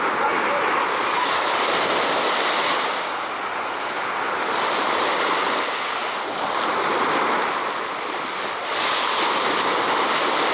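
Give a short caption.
Sea waves washing onto a beach.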